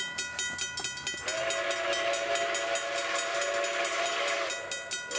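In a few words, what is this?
steam whistle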